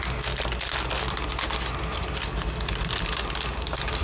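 Clear plastic sleeve crinkling as it is worked off a stack of journaling cards, with irregular small crackles and one sharper crackle about a second in.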